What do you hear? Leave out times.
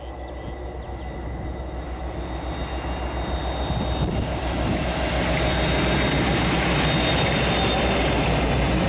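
Greater Anglia Class 321 electric unit being hauled past at speed by a locomotive, its wheels running on the rails.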